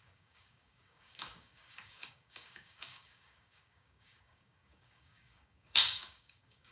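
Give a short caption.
Spring-loaded automatic center punch snapping against a metal colander ring to mark drill holes: a few faint ticks of handling.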